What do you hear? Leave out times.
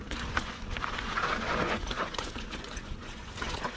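Mountain bike rolling over dry, gravelly desert singletrack, with wind rumbling on the action camera's microphone, tyre crunch, and rattling knocks from the bike over rocks.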